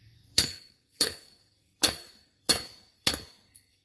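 Hammer striking metal on a 24-volt dynamo (alternator): about five sharp blows, well under a second apart, each with a short metallic ring.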